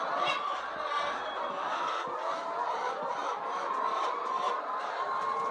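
A large flock of hens clucking and calling together in a continuous, overlapping chatter.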